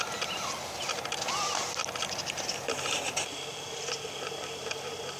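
A few faint short animal calls over outdoor ambience: one held then falling at the start, one rising and falling a little before one and a half seconds in. Two sharp clicks follow, about a second apart.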